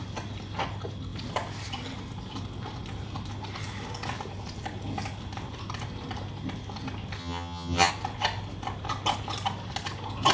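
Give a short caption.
Staffordshire bull terrier puppy licking and chewing peanut butter from a blue rubber treat toy.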